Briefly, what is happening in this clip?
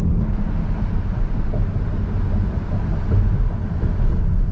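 Road noise inside a moving car's cabin: a loud, steady low rumble of tyres and engine.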